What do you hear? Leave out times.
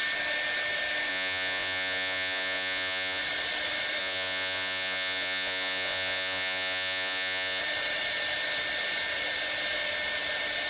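CNC router spindle running at speed and carving a relief into particleboard: a steady whine with a constant tone over cutting hiss.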